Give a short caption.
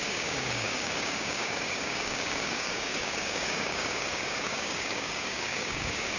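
Heavy rain falling steadily on a wet street: a dense, even hiss.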